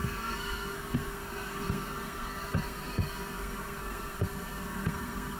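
Typing on a computer keyboard with mouse clicks, heard as scattered short dull thumps about one or two a second, over a steady low hum.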